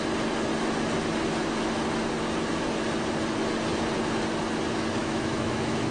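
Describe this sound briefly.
Steady rushing running noise of a Vortex D1 Mono cook, quench and chill machine.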